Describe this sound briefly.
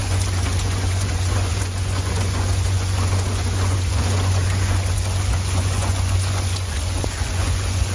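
Steady rushing of rain-swollen floodwater and falling rain, with a heavy low rumble underneath.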